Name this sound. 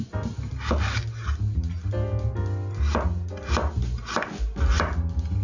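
knife chopping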